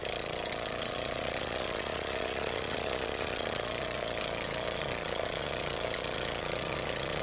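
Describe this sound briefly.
Snapper riding mower's 11 hp Briggs & Stratton engine running steadily and loud just after being pull-started, sounding healthy.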